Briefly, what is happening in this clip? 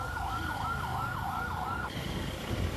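Honda motorcycle running in city traffic, engine hum and road noise throughout.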